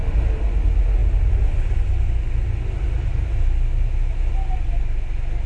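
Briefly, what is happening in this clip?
Steady low rumble.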